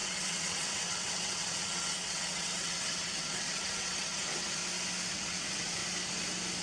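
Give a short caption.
Baker 3650E band sawmill with a 50 HP motor running steadily while its band blade saws lengthwise through a log, with a constant low hum and a whining tone.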